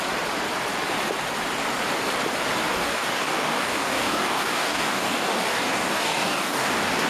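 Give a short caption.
Small river rushing over shallow rapids formed by dolomite steps, running high with spring flood water: a steady, loud rush of white water.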